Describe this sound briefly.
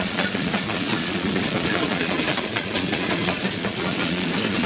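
Passenger coaches of a Pakistan Railways train rolling past close by, the wheels clattering steadily over the rail joints in a continuous run of clicks.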